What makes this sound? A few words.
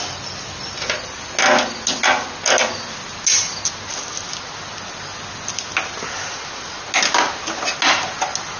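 hand tools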